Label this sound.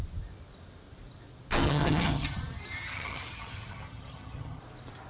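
rifle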